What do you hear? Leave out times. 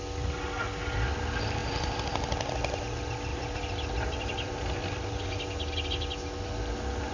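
Outdoor bush ambience through a fixed camera's microphone, under a steady electrical hum. There is a low rumble, scattered faint soft chirps, and a faint, high, rapid pulsing throughout.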